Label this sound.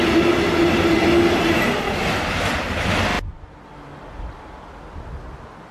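freight train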